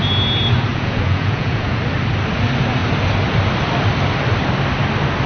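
Steady wash of surf and wind on the beach, with wind buffeting the microphone. A short high whistle-like tone sounds about half a second in.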